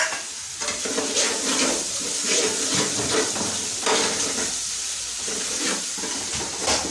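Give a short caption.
Chopped ginger sizzling in hot oil in a pan while a spoon stirs it, scraping and clinking against the pan several times. The ginger is fried and ready for the next ingredients.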